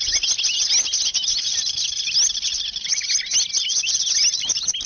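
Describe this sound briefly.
Dense, loud chorus of many small songbirds chirping and twittering without pause.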